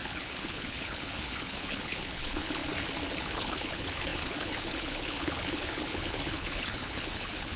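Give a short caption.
Fountain water splashing and trickling steadily.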